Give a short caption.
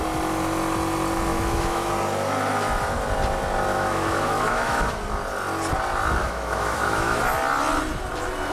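Yamaha R15 M's 155 cc single-cylinder engine running and revving.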